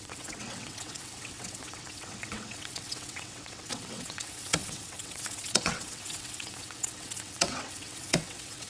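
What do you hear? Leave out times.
Battered saba banana pieces frying in hot cooking oil in a pan: a steady sizzle full of fine crackles.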